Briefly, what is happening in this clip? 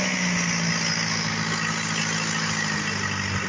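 A fishing launch's engine running steadily under way at sea, over a steady hiss.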